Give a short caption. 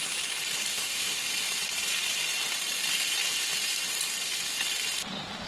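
Pork medallions frying in a small pan over a little wood fire.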